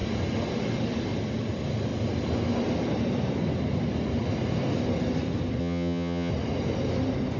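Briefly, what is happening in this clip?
Container freight wagons rolling past close by, a loud continuous rumble of steel wheels on rail.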